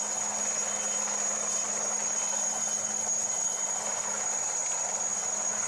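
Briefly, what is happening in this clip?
IAR 330 Puma twin-turbine military helicopter hovering low, its engines and rotors running steadily with a high, steady turbine whine over the noise.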